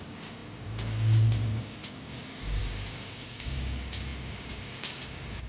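Steady ticking, about two ticks a second, over faint room noise. A low hum swells briefly about a second in and returns more faintly twice later.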